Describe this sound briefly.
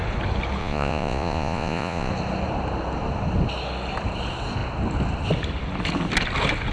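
Water splashing and sloshing as a big red drum thrashes at the surface beside a kayak, over steady wind rumble on the microphone.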